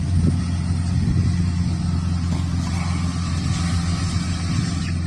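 Rice combine harvester's engine running steadily while it cuts the crop, a faint, even low drone.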